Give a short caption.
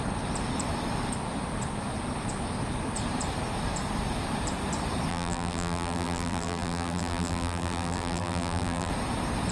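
Steady rushing background noise outdoors, with faint, quick, high ticks scattered through it.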